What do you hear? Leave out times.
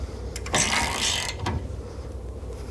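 Ratcheting torque wrench on a deep-well socket tightening a hitch coupler bolt.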